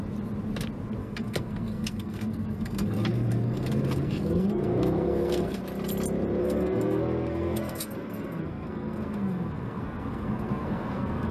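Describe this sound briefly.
Mercedes C63 AMG's 6.3-litre V8 heard from inside the cabin while driving.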